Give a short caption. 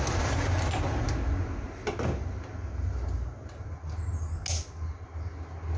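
Parts of a Yamaha Lander 250 rear shock absorber being worked into place by hand in a bench vise: scraping and handling noises.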